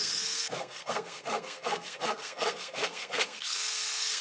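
Cordless drill motor running with a high whine, stopping; then about two seconds of rhythmic rasping strokes, about four a second; then the drill whining again near the end.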